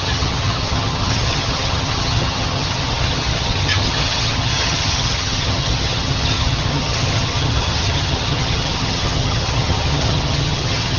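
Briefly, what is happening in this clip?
Meat skewers sizzling steadily on a hot grill pan.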